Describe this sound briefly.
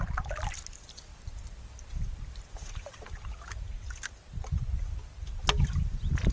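Paddle strokes from a wooden boat: a flat-bladed bamboo paddle dipping and pulling through the water.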